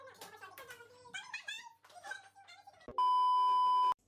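Women's voices talking, then a little over three seconds in a loud, steady high beep cuts in and holds for about a second: a TV test-pattern tone laid over colour bars in the edit.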